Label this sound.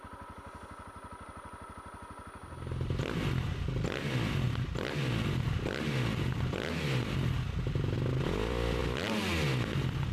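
motorcycle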